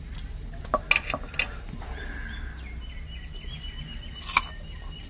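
Outdoor rural background with a few sharp clicks and taps in the first couple of seconds and once more later. From about three seconds in, a high, steady, pulsing chirp carries on for over two seconds.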